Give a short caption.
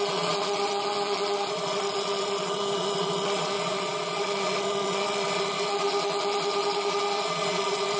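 Mill-drill spindle running a 5 mm carbide end mill as it sweeps back and forth through a steel cam-lobe blank, a steady machine whine over cutting noise, with two stretches of faster fluttering where the cutter bites harder.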